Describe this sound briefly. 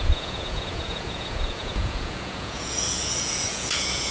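Night insects trilling steadily with a few soft knocks.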